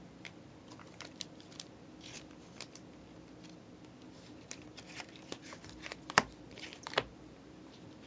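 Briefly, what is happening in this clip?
Football trading cards being flipped one by one through a stack held in the hands, making a scatter of faint clicks and snaps with a few sharper ones.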